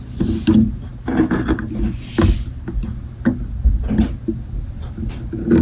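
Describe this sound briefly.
OCZ DDR memory modules with copper heat spreaders being handled on a tabletop.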